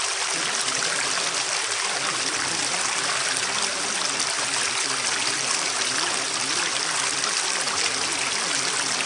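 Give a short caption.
Steady rushing of flowing water, like a stream, unchanging throughout. A single faint steady tone is held underneath.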